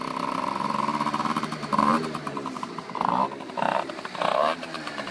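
Chironex Pistol 50R scooter's two-stroke engine with a Malossi 70cc cast-iron cylinder kit and Stage6 Pro Replica expansion pipe, running steadily for about two seconds and then blipped on the throttle about five times, each rev rising and dropping back.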